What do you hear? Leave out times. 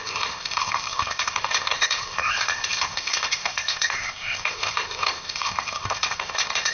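A metal spoon beating raw eggs in a ceramic bowl.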